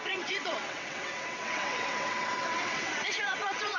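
High-pitched young voices calling out briefly just after the start and again near the end, over a steady rushing noise, with a thin steady high tone in the background in the middle.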